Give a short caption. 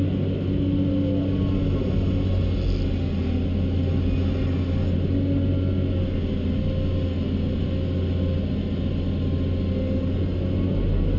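Caterpillar 324D long-reach excavator's diesel engine running steadily, heard from inside the cab. Its held hum swells and eases a little as the hydraulics are worked to swing and dig.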